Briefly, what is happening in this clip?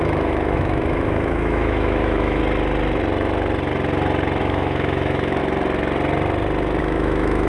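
Poulan Pro 24-inch two-stage snow blower's 208cc Briggs & Stratton engine running steadily while the machine clears deep snow.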